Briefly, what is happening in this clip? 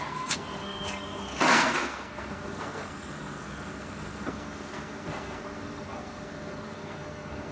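Preform injection moulding machine with a 24-cavity shut-off nozzle mould running through its cycle.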